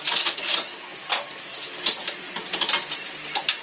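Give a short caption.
Irregular clicks, clinks and rattles of hand tools and metal parts being worked loose from a 1977 VW Bay Window Bus front door as it is stripped, with a few quick runs of clicking.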